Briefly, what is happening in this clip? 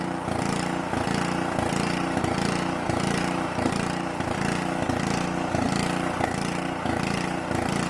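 1986 Troy-Bilt rear-tine tiller's gasoline engine running steadily, with the tines turning on the freshly repaired PTO and tine gear assembly.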